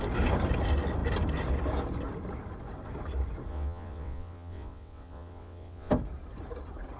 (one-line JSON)
{"title": "Vyžuonos, Lithuania, old barbed wire", "date": "2019-11-16 12:30:00", "description": "coiled rusty barbed wire on earth, probably even from soviet times...contact microphones", "latitude": "55.57", "longitude": "25.52", "altitude": "97", "timezone": "Europe/Vilnius"}